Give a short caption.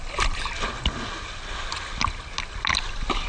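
Water heard through a GoPro's waterproof housing.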